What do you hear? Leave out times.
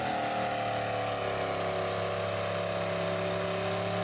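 Engines of lifted mud trucks on tractor tires running at high revs while churning through deep mud, the pitch rising and falling with the throttle.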